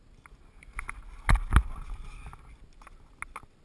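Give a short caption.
Irregular knocks and scrapes of a climber scrambling over rock in ski boots and gloves.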